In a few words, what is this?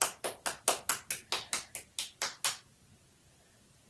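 clapping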